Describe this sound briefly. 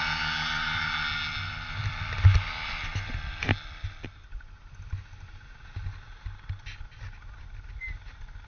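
Paramotor engine running steadily.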